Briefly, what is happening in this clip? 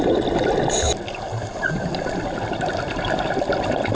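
Scuba diver breathing through a regulator underwater.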